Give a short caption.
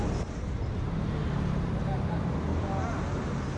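Steady low street-traffic rumble with scattered voices of a gathered crowd talking in the background.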